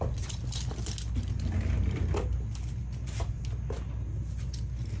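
Horse chewing a carrot close by: irregular crisp crunches, several in quick succession in the first half and a few more later, over a low rumble.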